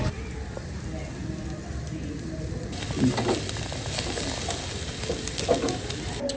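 A wood bonfire crackling, then, after a cut about three seconds in, chicken on metal skewers sizzling over glowing charcoal, with a few sharp clicks as the skewers are handled.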